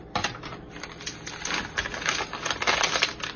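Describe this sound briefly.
Plastic packet crinkling and rustling as powdered dosa batter mix is poured and shaken out of it into a stainless steel bowl: a dense run of small, irregular crackles.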